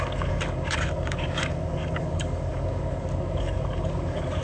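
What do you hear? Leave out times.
Chewing with scattered clicks and scrapes of a fork against a takeout food container, over a steady low hum in a car's cabin.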